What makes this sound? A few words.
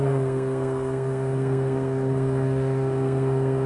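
RC airplane motor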